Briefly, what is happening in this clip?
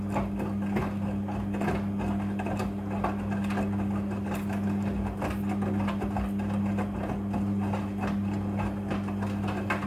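Midea front-loading washing machine tumbling a wet load during its wash action: the drum motor hums steadily while the clothes slosh and thump against the drum.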